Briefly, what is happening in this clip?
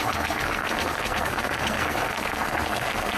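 A pot of mackerel braised with aged kimchi (godeungeo mugeunji jorim) bubbling on the heat: a steady, dense crackle of small bubbles popping in the red braising liquid.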